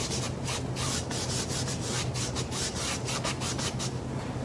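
Paintbrush scrubbing paint across a stretched canvas in quick back-and-forth strokes, about four a second, faint, stopping about four seconds in.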